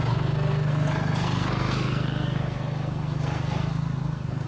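A motor running steadily with a low hum that slowly grows a little quieter.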